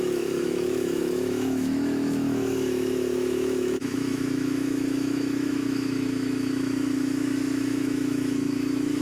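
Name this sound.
ATV engine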